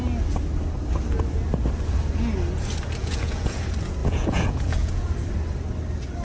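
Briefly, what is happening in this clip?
Store ambience: a steady low rumble with faint, indistinct voices and scattered light clicks and knocks.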